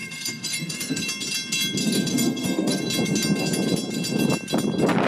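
Approaching steam locomotive, Viscose Company #6, running as a steady dense rumble with rapid repeated strokes. A louder rushing noise sets in about five seconds in.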